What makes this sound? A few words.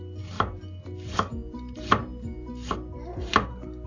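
knife chopping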